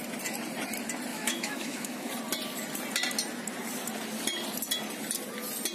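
Ice-chair sled runners scraping steadily across lake ice, with many sharp irregular clicks and clinks as the spiked push poles strike the ice.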